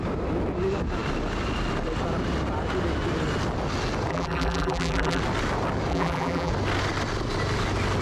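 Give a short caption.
Motorcycle riding along a street, heard from a helmet-mounted camera: steady wind rush on the microphone over the engine's low, continuous drone.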